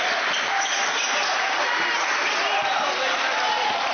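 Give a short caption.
Live game sound in a gym: a basketball bouncing on the court amid indistinct voices of players and spectators, echoing in the large hall.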